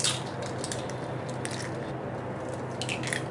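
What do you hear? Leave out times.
Kitchen knife cutting a flounder fillet into pieces on a wooden cutting board.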